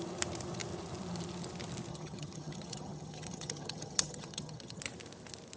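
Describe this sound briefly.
Campfire crackling and hissing.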